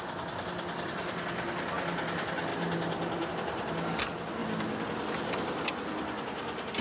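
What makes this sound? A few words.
truck engine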